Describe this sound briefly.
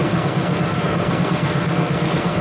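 Hydraulic shop press's power unit, an electric motor driving the pump, running steadily with a fast, even throb while the ram is worked against a leaf-spring bushing.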